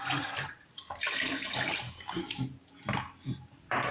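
Water running in a kitchen for about a second, with a few sharp clinks and knocks of kitchenware near the end.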